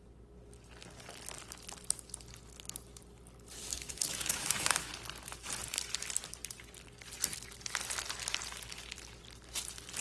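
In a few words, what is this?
slime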